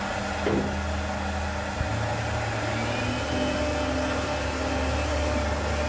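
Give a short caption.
CNC wood router carving: the spindle runs with a steady, loud hiss.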